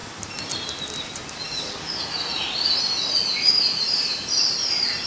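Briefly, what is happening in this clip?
A small bird twittering faintly in the background.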